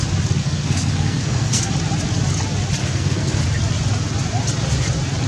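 A steady low rumble with scattered faint clicks through it.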